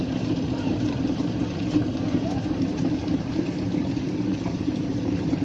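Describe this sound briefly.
A Redmond glass electric kettle heating water toward the boil, with a steady rushing rumble that grows gradually louder.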